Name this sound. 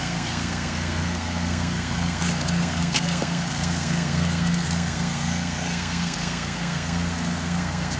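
basket chains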